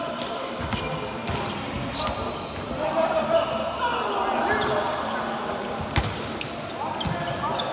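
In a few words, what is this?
volleyball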